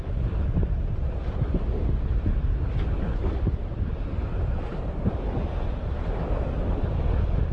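Wind buffeting the microphone, a steady low rumble with irregular gusty flutter.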